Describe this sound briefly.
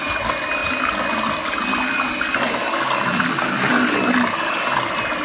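Electric hand mixer running, its twin beaters churning curd and spice paste in a large steel bowl: a steady whir with liquid sloshing.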